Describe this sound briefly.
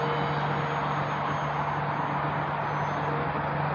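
An E-Flite RV-7 electric RC airplane's motor and propeller heard from the ground as it flies overhead: a steady low drone with a faint high whine that wavers in pitch.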